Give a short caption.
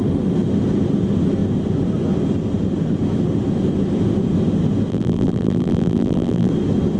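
Cabin noise at the rear of a Boeing 707-300 climbing out after takeoff: the steady, deep noise of its Pratt & Whitney JT3D turbofans and the airflow, with a thin high whine held throughout.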